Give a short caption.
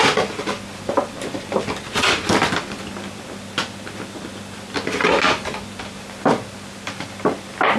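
Cardboard and plastic packaging of a Pokémon card collection box being handled and torn open.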